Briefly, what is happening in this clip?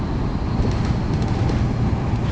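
Caterpillar C13 diesel engine of a NABI 40-SFW transit bus running, heard from the rear seats over the engine.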